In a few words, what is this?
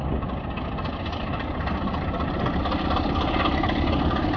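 diesel locomotive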